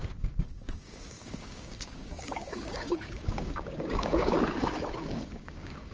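Kayak paddle strokes: the blade dipping and pulling through the water with splashing and drips, with a few light knocks near the start.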